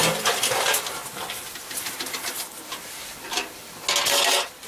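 Galvanized steel ash can and its metal inner pail clanking and scraping as they are handled: a sharp clank at the start with about a second of rattling and ringing after it, then another burst of clanks about four seconds in.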